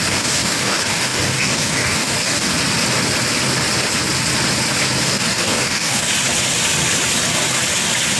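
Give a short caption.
Heavy monsoon downpour: a steady, dense hiss of rain, with water pouring off the roof edge onto flooded ground.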